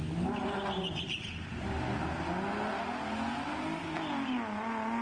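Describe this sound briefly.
Cars launching off the line on a quarter-mile drag run. The engines rev hard, and their pitch climbs.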